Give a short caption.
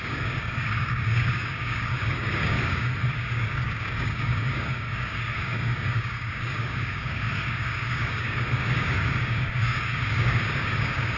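Steady rushing noise of skiing downhill: skis sliding over groomed corduroy snow, with wind blowing over the camera worn by the skier.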